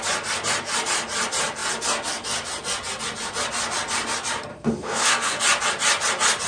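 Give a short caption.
A long sanding block with 80-grit sandpaper scrubbing back and forth over a primed steel car fender in quick, even strokes.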